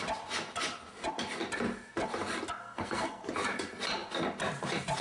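Metal stovetop moka pot being screwed together by hand, its threads scraping and grating in quick, irregular strokes.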